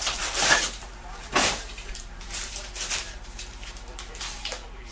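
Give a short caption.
Short, irregular crinkling and rustling of plastic wrapping and packaging as a sealed hobby box of trading cards is handled and opened, over a low steady hum.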